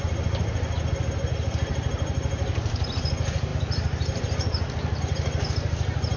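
Hong Kong double-decker tram running slowly, heard from its upper deck: a loud, steady low rumble that pulses rapidly, with faint higher ticks about two and a half to three and a half seconds in.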